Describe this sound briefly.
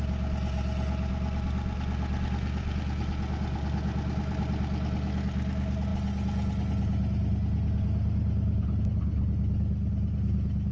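A 1966 Ford 289 V8 with an Edelbrock carburetor and dual Smitty mufflers starts up and idles steadily.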